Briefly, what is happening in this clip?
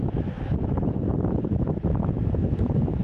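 Boeing 737 jet engines running at taxi power as the airliner rolls past, heard through heavy wind buffeting on the microphone.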